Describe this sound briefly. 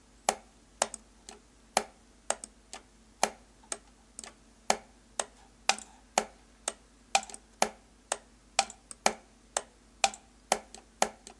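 Computer keyboards and mice played as percussion: a fast flurry of typing.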